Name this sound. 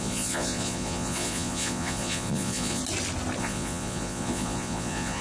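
rooster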